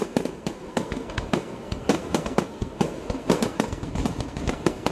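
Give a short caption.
Aerial fireworks shells bursting and crackling.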